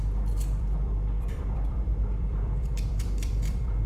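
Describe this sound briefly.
Kitchen knife blade being sharpened: quick, high-pitched metal-on-metal scraping strokes in runs of several, over a steady low hum.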